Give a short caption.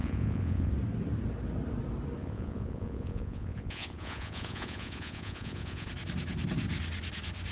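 Fine-grit (220) sanding sponge scuff-sanding the existing finish of a wooden dresser by hand, in quick back-and-forth rubbing strokes.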